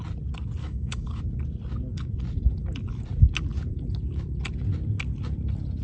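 A man chewing raw fish and fresh red chili, with an irregular run of small crisp clicks and crunches.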